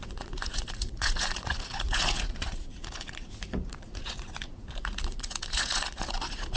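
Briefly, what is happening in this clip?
Crinkly foil wrapper of a basketball trading-card pack being torn open and crumpled by hand: irregular crackling and tearing, with scattered sharper crinkles.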